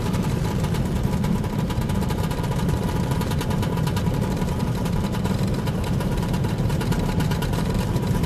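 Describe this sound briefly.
A crowd of motor scooters idling and running together in a steady mass of engine noise.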